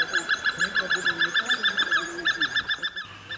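Hornbills calling in an evening duet: a rapid, even run of short calls, about seven a second, with a short break past the middle, stopping shortly before the end.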